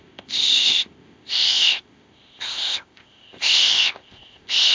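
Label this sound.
barn owl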